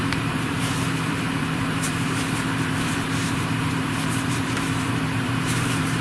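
Steady low hum made of several held tones, with a few faint scattered ticks.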